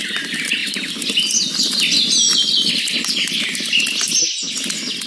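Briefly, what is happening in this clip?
Wood campfire crackling steadily with dense pops and snaps over a low rushing of flame.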